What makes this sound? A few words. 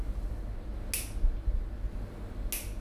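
snap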